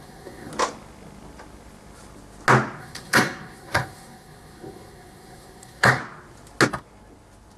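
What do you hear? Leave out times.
A pen tip tapping marks onto a polycarbonate sheet: about ten short, sharp taps at uneven intervals.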